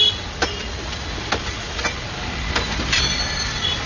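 A kitchen knife knocking sharply on a plastic cutting board several times while a papaya is cut, over a steady low rumble of street traffic. A brief high ringing tone sounds about three seconds in.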